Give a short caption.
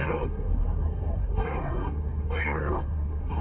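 Kitten meowing.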